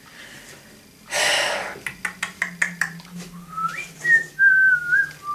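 A man whistling a short, wandering tune of a few notes that rise and fall, the idle whistle of someone thinking it over. Before it comes a breathy exhale and a quick run of about eight clicks.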